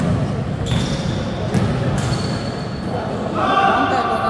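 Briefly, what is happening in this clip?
A basketball bouncing on a hard indoor court, mixed with players' voices calling out, echoing in a large gym hall.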